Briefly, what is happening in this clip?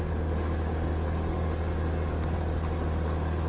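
Steady low drone of a vehicle's engine and road noise, an even hum that does not change.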